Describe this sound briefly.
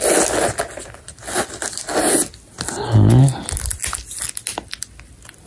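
Rigid plastic card holders and sleeves rustling, clicking and scraping in irregular bursts as they are slid out of and sorted among the foam slots of a hard case.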